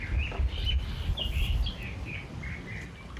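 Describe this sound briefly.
Small birds chirping, a dense run of short, quick high chirps, over a low rumble.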